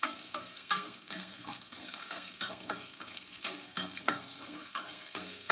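Steel ladle stirring and knocking against a stainless steel kadai, two or three scrapes and taps a second, over the light sizzle of shallots, garlic and dried red chillies frying in a little oil.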